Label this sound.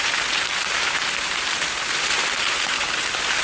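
background noise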